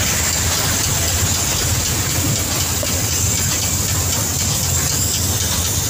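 Toaster oven baking with its heating elements on: faint, quick, irregular ticking over a low steady hum.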